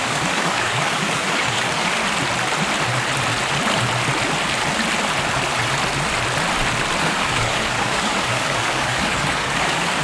Garrison, NY, USA - Indian Brook
Sounds of water running.